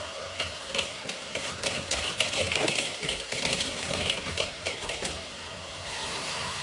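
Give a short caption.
Electric hand mixer running, its beaters whisking sugar and eggs in a plastic bowl.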